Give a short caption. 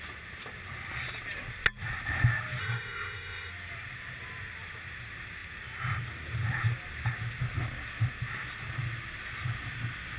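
Chairlift running through its terminal, heard from a camera mounted on the chair.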